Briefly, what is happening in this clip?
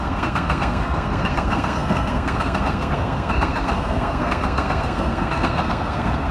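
Loaded freight train of CSX coal cars rolling past, a loud, steady rumble and clatter of steel wheels on the rails.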